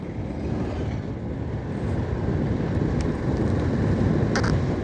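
Motorcycle riding along a rough road, its engine running under wind and road noise that slowly grows louder. A couple of brief knocks come about three seconds in and again a second and a half later.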